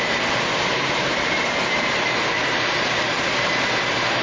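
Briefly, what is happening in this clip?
Steady machinery drone: a constant low hum under a dense hiss, with a faint high whine.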